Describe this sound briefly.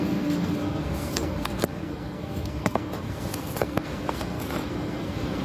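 Steady machinery hum of a commercial restaurant kitchen, with a low held tone and scattered clicks and knocks as the phone is handled and set down.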